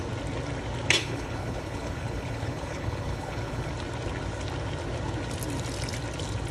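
Vinegar poured from a cup into a hot stainless-steel pot of pork pieces, coming in with a crackle near the end. There is a single sharp knock about half a second in, over a steady low hum.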